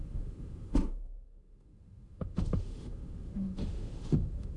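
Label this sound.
car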